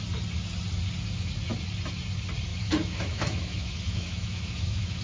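Steady low hum of a kitchen exhaust fan over meat sizzling in a frying pan, with a few light knocks about two and three seconds in.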